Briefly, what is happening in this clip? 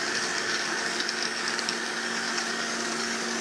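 Two electric countertop blenders running at full speed, crushing phalsa berries in water into juice: a loud, steady motor hum with a whirring hiss.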